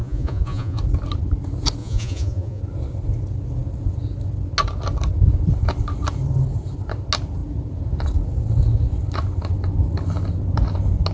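Scattered small clicks and crunches of two young children handling a plastic drink bottle and cup and nibbling a snack, over a steady low rumble.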